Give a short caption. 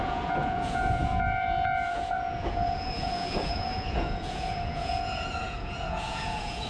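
Choshi Electric Railway train running with its windows open, the rumble of wheels and motor loud in the carriage.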